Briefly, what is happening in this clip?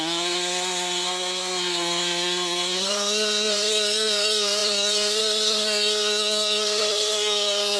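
Two-stroke chainsaws with freshly sharpened chains cutting through log rounds at full throttle: a Stihl runs steadily under load.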